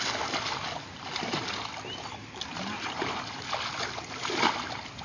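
Pond water splashing as a large netted fish thrashes against the man holding it, in uneven bursts with a loud splash about four seconds in.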